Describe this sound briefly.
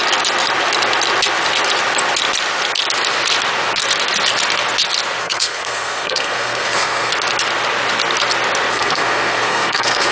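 Plastic clicks and light rattles of a Hasbro Generation 1 Transformers Sandstorm toy as its parts are twisted, swung and snapped into place by hand during the change from helicopter to robot mode.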